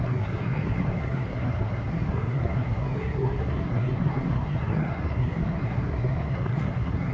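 Steady room background noise: a low hum under an even hiss, with a faint high tone.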